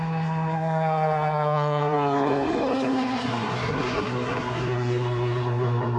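Pitts Special aerobatic biplane's propeller engine running in flight. Its pitch falls over about two seconds, then holds steady.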